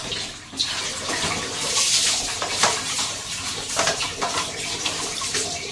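Water splashing from a hand dipper and a sponge wiping a ceramic toilet, with small knocks and splashes throughout and the loudest rush of water about one and a half seconds in.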